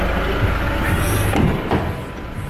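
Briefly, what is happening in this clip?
A 2016 Volkswagen Caddy van's engine idling with a steady low rumble.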